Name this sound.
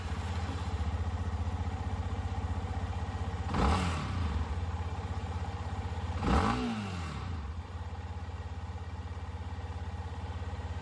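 motorcycle engine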